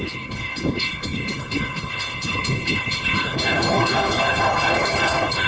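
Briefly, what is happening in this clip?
A Union Pacific diesel freight locomotive's multi-chime air horn sounds as a heavy grain train approaches and passes, over a rising rumble of diesel engines and steel wheels on rail.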